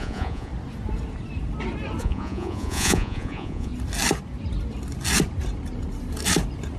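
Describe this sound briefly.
Steel cleaver chopping a galangal root on a thick wooden chopping block.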